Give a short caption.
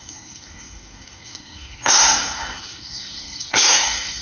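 Tramontina machete chopping into a wooden log round.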